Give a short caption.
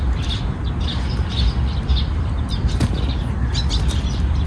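Outdoor ambience.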